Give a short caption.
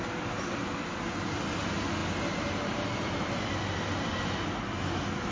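Steady machinery noise of a factory hall: a constant running din with a faint steady tone and a low hum, unchanging throughout.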